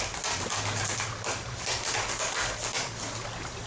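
A deck of tarot cards being shuffled by hand: about a dozen soft, irregular card clicks and slaps.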